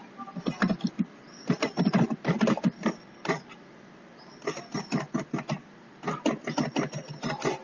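Computer keyboard being typed on: bursts of quick key clicks with short pauses between them, ending in a run of repeated single key presses.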